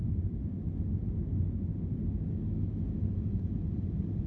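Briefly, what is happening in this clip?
Jet airliner cabin noise in the climb after takeoff: a steady low rumble of the engines and rushing air, heard from inside the passenger cabin.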